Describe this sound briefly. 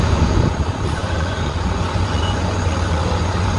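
Diesel engine of a heavy work truck running steadily at low revs.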